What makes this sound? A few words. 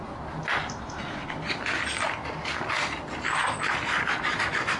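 scissors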